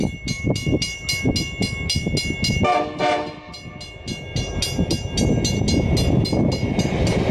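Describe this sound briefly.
Level crossing bells ringing rapidly and evenly as a train approaches.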